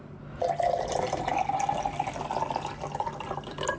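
Liquid being poured into a drinking glass in a steady stream for about three seconds, starting about half a second in and stopping just before the end. Its pitch rises slightly as the glass fills.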